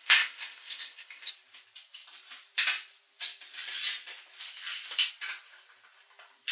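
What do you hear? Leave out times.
Light, thin-walled 3D-printed plastic parts being handled and set down on a tabletop: irregular sharp clicks and clattering knocks with some scraping and rustling between them.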